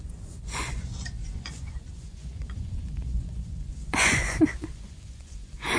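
A woman breathing softly close to the microphone: three airy breaths, the one about two-thirds through ending in a brief voiced sound. A low steady rumble of microphone noise runs underneath.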